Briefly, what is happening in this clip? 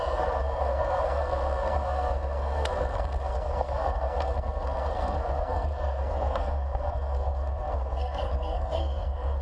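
Steady wind rush and tyre noise from a road bike rolling on asphalt, heard through a handlebar-mounted action camera, with occasional small clicks and rattles.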